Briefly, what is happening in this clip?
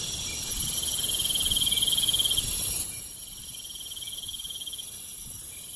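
A chorus of insects trilling at a high pitch.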